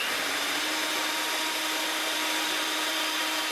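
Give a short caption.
Electric hand mixer with twin wire beaters whipping cream with a milk, yolk and sugar custard in a glass bowl: it runs in two short bursts.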